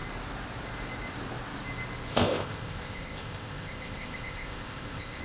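A single sharp knock about two and a half seconds in, over a steady low hum, with a few faint light clicks.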